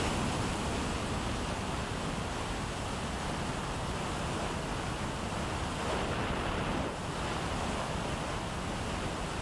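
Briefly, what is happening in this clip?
Steady rushing of airflow over an RC model glider's onboard camera in gliding flight.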